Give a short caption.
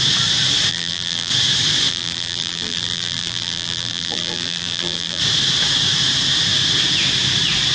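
A steady, high-pitched drone of insects.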